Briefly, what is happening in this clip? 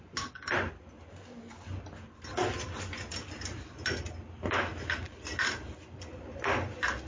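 Wooden rolling pin rolling and knocking on a granite counter while a stuffed paratha is rolled out: irregular light clicks and clinks with a few sharper knocks.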